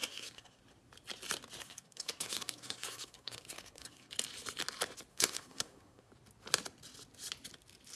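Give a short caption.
Sheet of sandpaper crinkling as it is wrapped around a steel tube, and tape being pulled off its roll and torn, with irregular rustling and sharp handling clicks.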